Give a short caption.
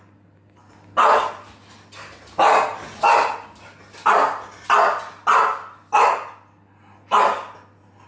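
A French bulldog barking.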